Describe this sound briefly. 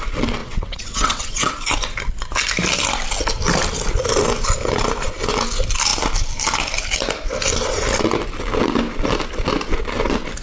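A person biting and chewing hard clear ice: a dense, unbroken run of crisp cracks and crunches.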